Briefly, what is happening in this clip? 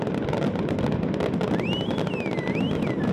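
Fireworks finale: a dense, continuous barrage of shell bursts and crackle.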